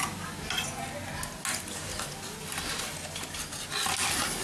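A few sharp clicks and light clinks from handling a CRT TV's power-supply circuit board and its components, with a louder clatter about four seconds in.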